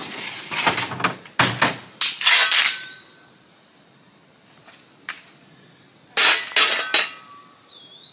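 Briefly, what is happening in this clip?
Loose rock being shoveled off a pickup's tailgate.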